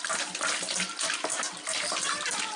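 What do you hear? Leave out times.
Hands squelching and slapping raw chicken pieces coated in beaten egg in a large metal bowl: a dense run of wet, sticky squishes and small slaps as the meat is kneaded and turned.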